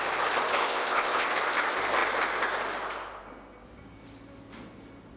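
A group of about twenty men clapping together, a dense round of applause that dies away about three and a half seconds in.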